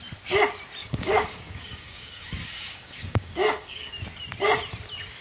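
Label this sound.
animal calls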